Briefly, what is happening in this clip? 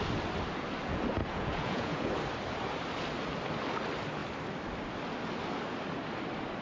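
Whitewater of a river rapid rushing steadily, with wind noise on the microphone.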